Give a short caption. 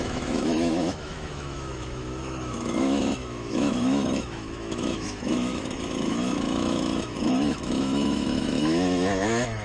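2005 Kawasaki KX125's single-cylinder two-stroke engine under hard riding, its pitch climbing as it revs out and dropping off sharply again and again as the rider shifts and backs off the throttle.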